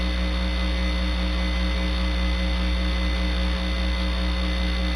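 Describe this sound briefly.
Steady electrical mains hum with several faint fixed tones.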